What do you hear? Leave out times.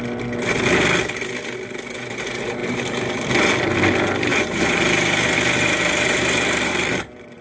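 Benchtop drill press running with a steady motor hum, its bit boring into a wooden seat in several louder, rougher bouts.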